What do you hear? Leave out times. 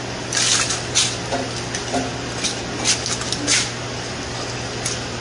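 Metal spoon scraping and tapping at a hardened baked salt crust around a whole fish, cracking and chipping it away in bursts of clicks and scrapes. A steady low hum runs underneath.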